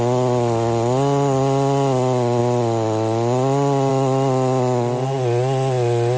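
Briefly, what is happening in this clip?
Stihl 660 two-stroke chainsaw with a 30-inch bar running under heavy load as it rip-cuts along a big log in a chainsaw mill, its pitch wavering as the cut bites.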